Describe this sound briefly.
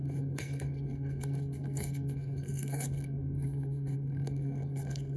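Fingers peeling and tearing the cardboard tear strip of a trading-card hanger box, making scattered small crackles and ticks over a steady low hum.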